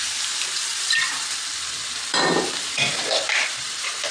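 Prawns and masala sizzling in hot oil in a non-stick frying pan as a little water goes in: a steady frying hiss, broken by a few sharp, loud crackles about two and a half to three and a half seconds in.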